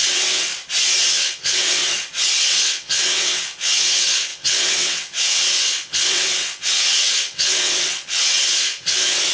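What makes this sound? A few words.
hand pump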